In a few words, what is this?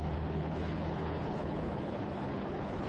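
truck engine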